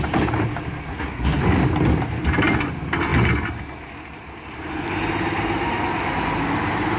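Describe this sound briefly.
Mack LR garbage truck with a Heil Freedom front-loader body and Curotto-Can arm grabbing and dumping trash carts: repeated clanks and bangs of the carts and arm over the running engine.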